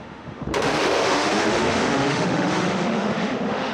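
Fighter jet passing fast and low overhead: its jet noise comes in all at once a little under a second in, very loud, and then eases off slowly.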